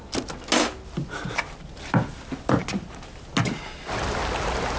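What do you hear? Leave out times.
Several scattered wooden knocks and creaks.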